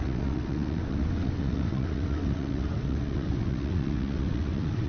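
A boat's engines running steadily under way, mixed with rushing wake water and wind on the microphone. It is a loud, even rumble with no break.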